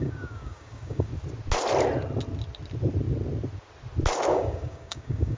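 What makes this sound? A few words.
pistol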